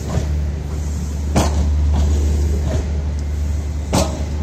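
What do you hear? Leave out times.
Strizh train arriving, led by an EP20 electric locomotive.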